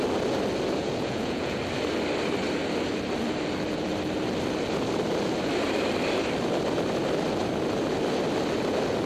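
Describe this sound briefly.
Motorbike riding at speed: steady engine and road noise mixed with wind rushing over the action camera's microphone.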